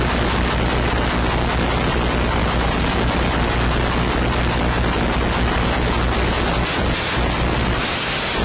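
Loud, steady static-like hiss with a low hum underneath; the low hum drops away about six and a half seconds in.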